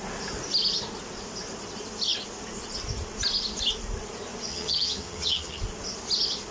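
Honeybees buzzing around an opened hive, with short high-pitched rasps coming and going every second or so.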